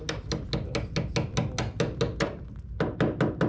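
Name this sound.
hand tool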